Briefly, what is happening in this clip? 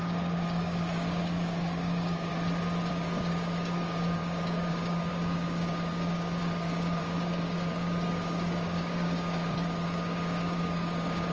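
John Deere combine harvester running while cutting triticale: a steady machine drone with a constant low hum and a thin high whine, growing fuller and louder as it comes closer.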